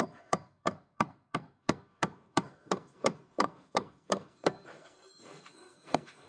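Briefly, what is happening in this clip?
Hammer driving polytop nails through a plastic fascia board into the timber frame.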